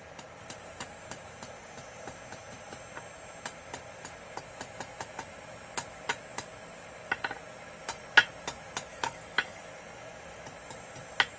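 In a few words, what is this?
hammer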